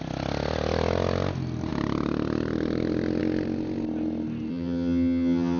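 Small Yamaha dirt bike engine running at low speed as it is ridden slowly across a muddy field. The sound changes abruptly about a second in, then holds a steady pitch.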